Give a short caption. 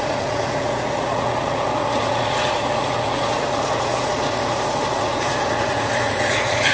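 Stationary 4x36-inch belt sander running with a steady motor hum, sanding body filler off a hand-held body shell.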